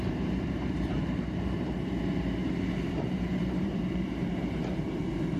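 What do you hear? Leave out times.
Kobelco hydraulic excavator's diesel engine running steadily under load.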